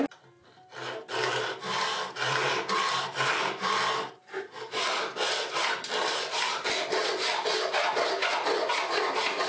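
Hacksaw cutting a stainless steel rod: steady back-and-forth scraping strokes, with a brief pause about four seconds in.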